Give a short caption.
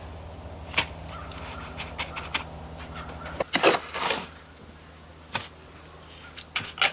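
Trowel scraping and tapping wet mortar, with stones knocking as they are set into a stone veneer wall: scattered short clicks and scrapes with a few sharper knocks. A bird calls a few times in the background.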